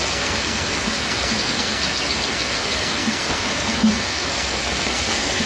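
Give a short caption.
Steady rushing of running water, with a few sharp knocks and thumps from handling buckets of wet mud.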